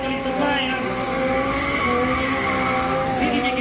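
Sport quad's engine held at high revs, a steady, slightly wavering drone, with its tyres skidding on the asphalt as it slides through a stunt.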